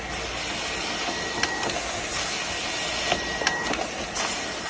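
Sheet-fed document scanner feeding a sheet of paper: a faint steady whir with a thin high tone that comes and goes, and a few light clicks.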